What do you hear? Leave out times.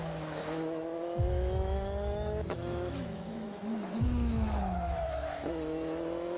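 Race car engine at high revs under hard acceleration.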